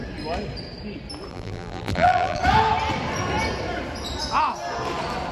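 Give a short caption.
Basketball game in a gym: a ball bouncing amid the voices and shouts of players and crowd, echoing in the large hall.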